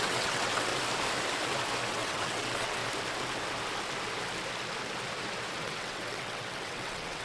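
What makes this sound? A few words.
stream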